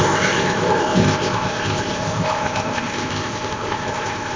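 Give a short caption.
HO scale model train running with a steady low rumble.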